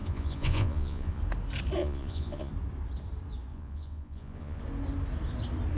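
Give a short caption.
Birds chirping and calling in short, scattered notes over a steady low rumble.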